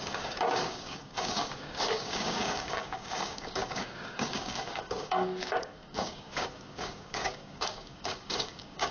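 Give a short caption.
Metal rod stirring and spreading charcoal in a steel mangal: coals clinking and the rod scraping and knocking against the grill in irregular clicks.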